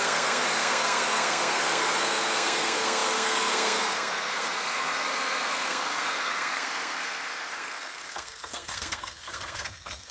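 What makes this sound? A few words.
engine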